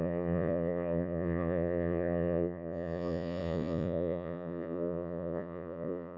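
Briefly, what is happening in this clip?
Scuba diver's breathing heard underwater.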